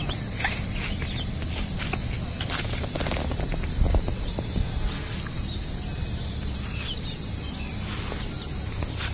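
A steady, high-pitched insect drone holding one note, with footsteps and scuffs on a footpath.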